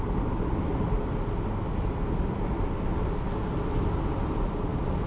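Steady road and wind noise inside a Tesla Model X cabin at highway speed, about 75 mph: an even rush heavy in the low end, with no engine note.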